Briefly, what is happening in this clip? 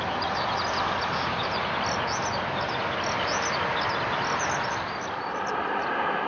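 Many birds chirping in quick, high, short notes over a faint steady mechanical hum.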